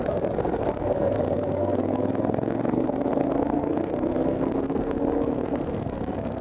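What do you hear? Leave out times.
Motorcycle engine pulling uphill, its pitch rising as it accelerates out of hairpin bends and falling as it eases off, several times over.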